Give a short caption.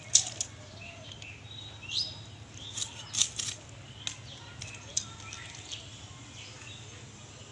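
Fish being cut up on an upright curved blade: irregular sharp clicks, crunches and scrapes as the blade goes through scales, skin and bone.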